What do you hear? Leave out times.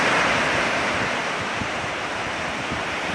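Surf washing onto a sandy beach, a steady rush, with wind buffeting the microphone in irregular low thumps.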